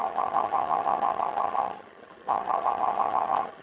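FoxAlien CL-4x4 CNC router's Z-axis stepper motor jogging the spindle up and then down: two runs of a pulsing whine, about seven pulses a second, the first about two seconds long and the second about a second, with a short pause between.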